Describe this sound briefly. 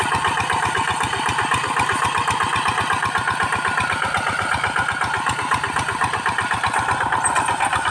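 Quick two-wheel hand tractor's single-cylinder diesel engine running steadily while it pulls a harrow through a ploughed rice paddy. Its firing pulses come in a fast, even beat.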